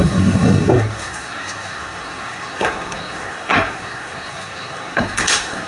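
Handling noise of soldering tools on a hard tabletop: a short low rustle at first, then a few separate light clicks and knocks, the sharpest a little after the middle as the soldering iron is set down.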